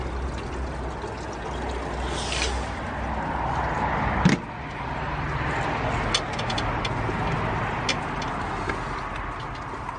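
Steady low background rumble, with a sharp click about four and a half seconds in, then faint clicks and rustles of gloved hands working on hoses and connectors in a car's engine bay.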